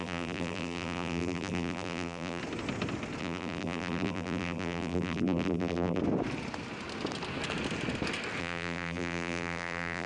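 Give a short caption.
Citroën 2CV's air-cooled flat-twin engine running while the car rolls slowly, tyres crunching over a gravel and dirt field. It is a steady rumble and rattle, with a few louder bumps and knocks.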